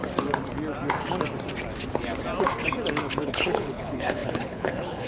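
Pickleball paddles striking the plastic ball: a series of sharp pops at uneven intervals, with people's voices in the background.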